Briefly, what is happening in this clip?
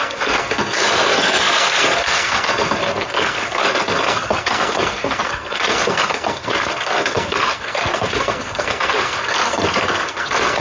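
Steel balls in a 1972 Nishijin Model B pachinko machine being launched one after another and clattering down through the playfield pins, a dense run of clicks and metallic rattles.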